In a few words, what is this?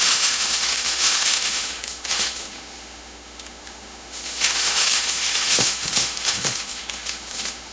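plastic bag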